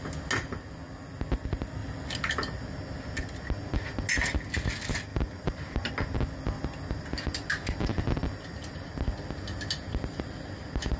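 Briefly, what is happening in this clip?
Cooking oil heating in a stainless steel frying pan, with irregular small pops and crackles over a steady low background noise and a few louder clicks, as the oil comes up to frying temperature.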